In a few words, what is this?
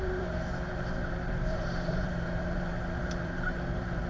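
pushback tug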